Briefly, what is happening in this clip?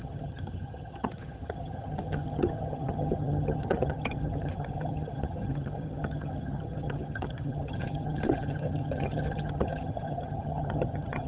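Floodwater swirling and gurgling as it drains down a street storm drain in a whirlpool.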